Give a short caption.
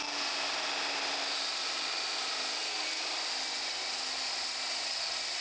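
Ridgid brushless circular saw running at full speed and cutting through a sheet of MDF: a steady whine over the hiss of the blade in the board.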